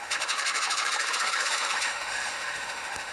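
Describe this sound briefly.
Graham Farish N gauge Class 25 model's DCC sound decoder (SWD multi-start sound file) playing a diesel engine sound through the model's small speaker.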